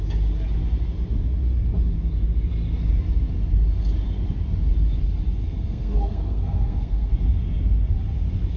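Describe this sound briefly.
Car driving slowly, heard from inside the cabin as a steady low rumble of engine and road.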